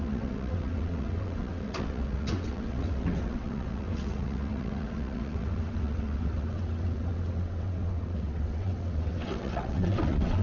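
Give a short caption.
Excavator's diesel engine running steadily, with scattered clanks and bangs of scrap metal being handled.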